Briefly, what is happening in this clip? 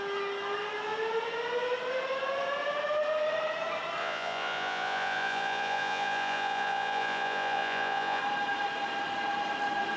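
NSB electric passenger train pulling out.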